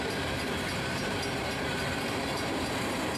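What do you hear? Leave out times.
Freight cars of a manifest train rolling past close by: a loud, steady clatter and rumble of steel wheels on the rails.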